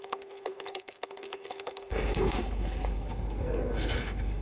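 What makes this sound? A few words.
rubber stamp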